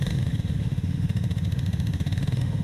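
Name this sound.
engine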